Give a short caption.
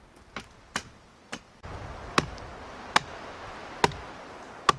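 Hatchet chopping into wood.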